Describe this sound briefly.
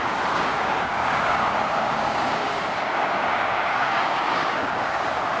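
Steady motorway traffic noise from lorries and cars passing below: a continuous tyre roar mixed with diesel engine hum.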